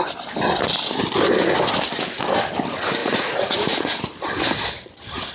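Close-by dog noises, soft and unpitched, with a sharp click about half a second in.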